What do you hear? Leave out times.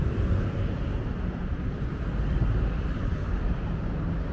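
Steady road traffic: cars and motorcycles passing on a busy multi-lane road, a continuous rumble that swells a little as vehicles go by.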